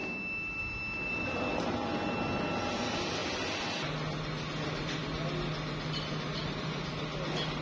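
Workshop machinery running: two sharp clicks at the start, a high steady tone that stops about one and a half seconds in, then a steady low hum that sets in about three and a half seconds in.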